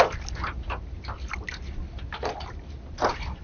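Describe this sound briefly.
Small waves slapping and sloshing against the hull of a small boat in irregular splashes, over a steady low rumble.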